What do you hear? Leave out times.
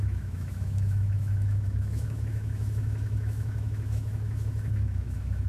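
Safari vehicle's engine running steadily at low revs: a continuous low rumble.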